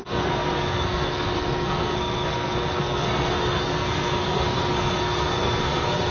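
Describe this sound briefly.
A steady mechanical drone with a few held tones, broken by three brief sudden dropouts.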